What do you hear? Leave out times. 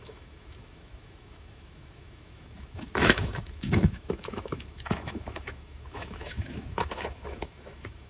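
Gold-tone metal chain straps of Chanel and Saint Laurent wallet-on-chain bags jangling and clinking as they are handled, in three bouts.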